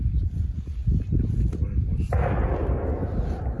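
A distant gunshot about halfway through, its report rolling away and fading over a second and a half. It sounds like a small shotgun fired with a game load.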